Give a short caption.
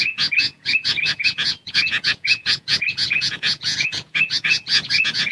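Bird-lure recording of bulbuls calling.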